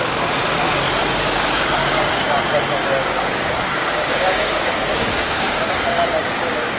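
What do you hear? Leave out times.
Horses' hooves clip-clopping on the road as horse-drawn carriages and a mounted police horse pass, over crowd chatter.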